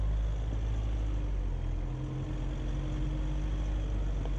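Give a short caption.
A Jeep's engine running at low, steady revs.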